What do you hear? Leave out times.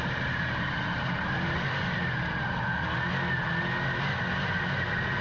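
Dirt-track race car engine running hard at racing speed, its pitch rising and falling over and over as the throttle comes on and off.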